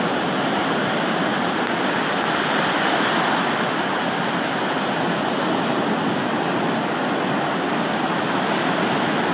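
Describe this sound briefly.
Ocean surf breaking and washing up over the sand: a steady rushing noise that swells and eases gently.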